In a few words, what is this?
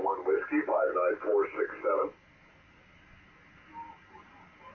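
radio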